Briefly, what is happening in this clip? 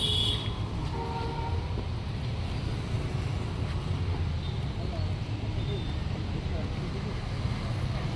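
Busy street traffic with vehicle horns tooting.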